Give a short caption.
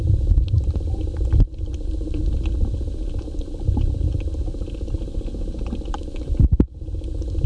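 Muffled underwater sound picked up through a camera's waterproof housing: a low rumble of moving water with scattered faint clicks and crackles, cutting out briefly a few times.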